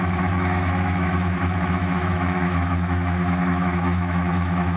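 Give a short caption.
Homemade quadcopter's four Turnigy 2217 1050kv brushless outrunner motors spinning 10-inch slow-fly propellers in flight, a steady low hum heard close up through the camera mounted on the frame.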